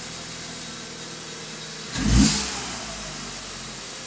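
Alfa Romeo 147's 1.6 Twin Spark four-cylinder petrol engine idling, heard from inside the cabin. About two seconds in it gets a short blip of throttle, then the revs fall back to idle.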